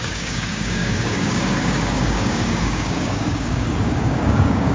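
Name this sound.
sizzling meat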